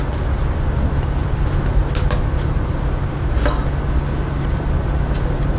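Steady low background hum with a few soft clicks: two sharp ones close together about two seconds in and another about a second later.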